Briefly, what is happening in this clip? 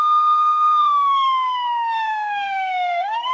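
A loud siren wailing in a repeating cycle.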